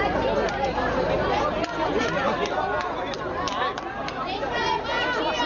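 Several people talking at once, their voices overlapping in busy chatter, with scattered sharp clicks.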